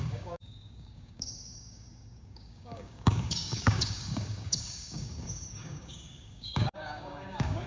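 A basketball being dribbled on a hardwood court, with irregular bounces rather than a steady rhythm. Sneakers squeak on the floor between the bounces as players move in a one-on-one drill.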